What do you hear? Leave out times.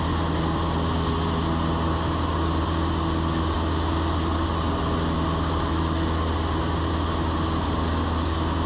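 Cessna 172's piston engine and propeller in steady cruise, heard from inside the cabin: a loud, even drone with a low hum and its overtones that holds one pitch throughout.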